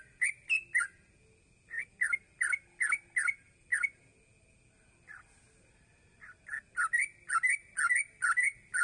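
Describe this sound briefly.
Yellow-vented bulbul (trucukan) singing vigorously.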